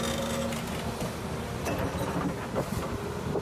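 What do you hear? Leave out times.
Volvo crawler excavator's diesel engine running under load as its bucket shoves a large granite block, the stone scraping and grinding over rock and gravel with sharp knocks.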